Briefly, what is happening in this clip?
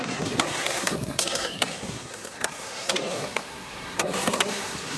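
Skateboard wheels rolling over concrete, with repeated sharp clacks of boards hitting the ground.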